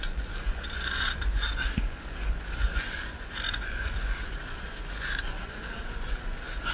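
Wind rumbling on a head-mounted action camera's microphone, with scraping and creaking from a climber moving over a metal-pipe and cargo-net obstacle.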